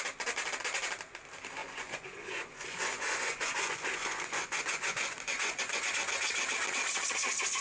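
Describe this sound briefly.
Styrofoam packaging insert being handled, rubbing and scraping in quick strokes. There are two spells.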